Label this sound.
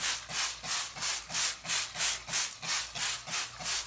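spray bottle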